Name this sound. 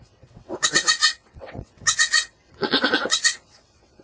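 goat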